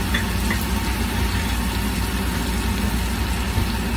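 Steady background noise: a low rumble with an even hiss, no distinct events.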